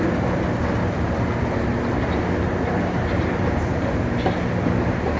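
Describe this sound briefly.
Otis escalator running: a steady low mechanical hum of the drive and moving steps.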